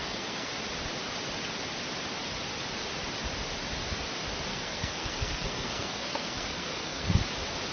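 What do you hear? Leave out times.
Steady, even hiss of a quiet woods as picked up by a camcorder microphone.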